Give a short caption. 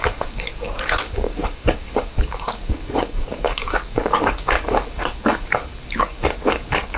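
A close-miked person biting and chewing sweet pastries, with many small crisp clicks coming in clusters.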